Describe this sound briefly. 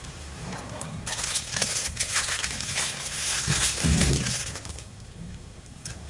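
Thin clear plastic shower cap scrunched and rubbed between the fingers: a continuous crisp crinkling and crunching that eases off briefly a few times.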